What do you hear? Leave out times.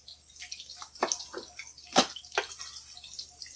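Cleaver knocking on a wooden chopping board as vegetables are sliced, several separate strikes.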